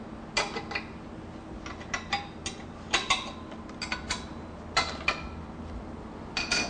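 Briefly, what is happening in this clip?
Irregular sharp metallic clinks and knocks with short ringing, about ten in all, from a wrench and steel fixture clamps as a Harley-Davidson Shovelhead cylinder head is unclamped from a milling-machine fixture. A low steady hum runs underneath.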